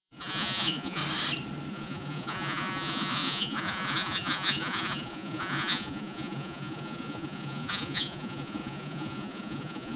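Young cockatiel pecking at and crunching seeds on a towel: a run of short crunching, rustling bursts, then a few single light pecks.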